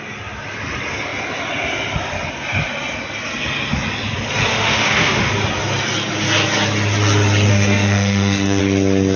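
Susi Air Cessna 208 Caravan single-engine turboprop passing low overhead on landing approach: propeller and engine drone that grows steadily louder. A steady, pitched hum joins about halfway through and cuts off suddenly near the end as the plane goes over.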